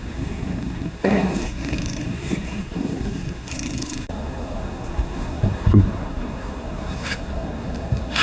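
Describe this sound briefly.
Domestic cat purring close up, the purr swelling and fading with each breath.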